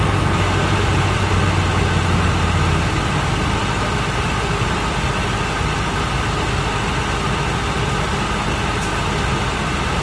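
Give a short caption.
Interior running sound of a Mitsubishi Fuso Aero King double-decker bus's V8 diesel engine, heard from the upper deck.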